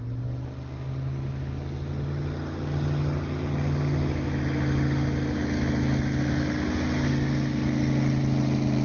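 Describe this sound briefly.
Airboat passing on the river, its engine and air propeller making a loud, steady drone with a hiss on top; it is running slowed down.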